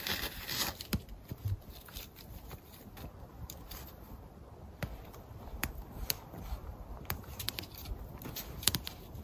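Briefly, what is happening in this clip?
Small kindling fire crackling with scattered sharp pops, while a bundle of dry twigs rustles and snaps as it is fed onto the flames.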